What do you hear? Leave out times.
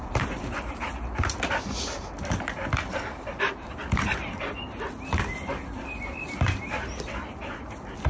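Border collies panting hard while they play.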